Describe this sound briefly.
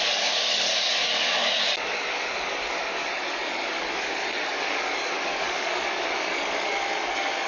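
Self-propelled forage harvester running steadily while chopping maize, mixed with the engines of the tractors drawing the silage trailers alongside: a continuous mechanical drone with a steady whine.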